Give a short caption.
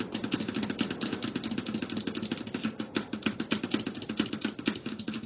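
Rapid, dense clicking like fast typing on a mechanical keyboard with round typewriter-style keys.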